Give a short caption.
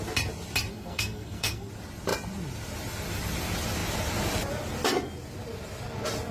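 Hammer blows on an aluminium cooking pan held over a steel stake, fixing its ring handle.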